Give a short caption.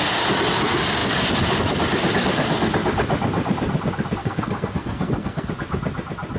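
Double-deck car-carrier wagons of a passing train rolling by with a loud, steady rush of wheel and rail noise.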